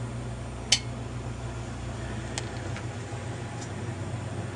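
A hanging lamp's switch clicks once, about a second in, turning the lamp back on, over a steady low hum.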